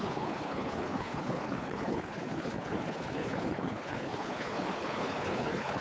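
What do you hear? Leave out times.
Jet noise from a Boeing 747-400's four turbofan engines at takeoff thrust, a steady rushing rumble heard from behind as the airliner climbs away.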